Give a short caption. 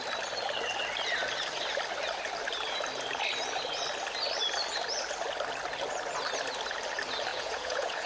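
Shallow forest stream running over rocks, a steady rush of flowing water.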